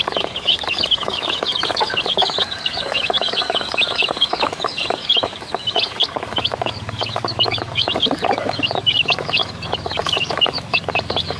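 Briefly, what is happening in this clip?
A group of chicks peeping without pause, many short high chirps overlapping, with quick pecking taps on a plastic basin as they eat scattered feed.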